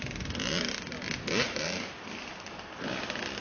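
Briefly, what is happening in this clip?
Kawasaki KX100 two-stroke single-cylinder dirt bike engine revving up and down through the throttle as the bike rides away, growing fainter.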